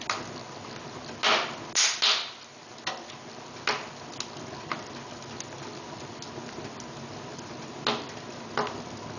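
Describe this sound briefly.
Wood logs burning in an open fireplace: scattered sharp crackles and pops over a low steady hiss of the flames.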